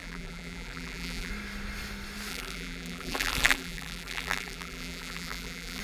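Jet ski engine running fast at a steady pitch under wind and spray noise. About three seconds in, the engine briefly rises and falls in pitch, with a loud burst of splashing water as the hull hits a wave.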